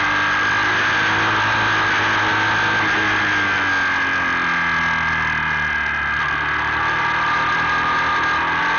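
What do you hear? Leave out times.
Motorcycle engine running on the move under heavy wind rush, with a steady high tone throughout.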